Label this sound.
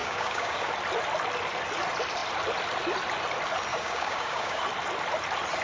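stream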